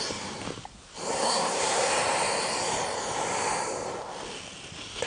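A person breathing, with one long audible exhale of about three seconds starting just over half a second in, and fainter breath before it.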